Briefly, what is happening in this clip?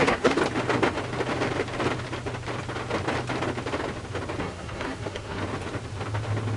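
Rain falling on the roof and windows of a Toyota 4Runner, heard from inside the cargo area.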